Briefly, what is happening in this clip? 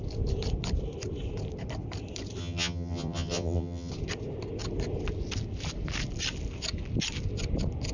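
Steel jointing tool scraping along fresh mortar joints of a brick pier.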